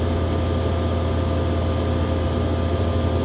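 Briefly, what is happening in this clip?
Steady low hum with an even hiss and a few faint steady whine tones over it: the background hum of the room, with nothing else happening.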